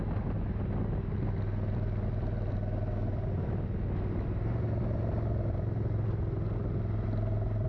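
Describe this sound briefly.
Suzuki Intruder 1400's V-twin engine running steadily while the motorcycle is ridden on the road.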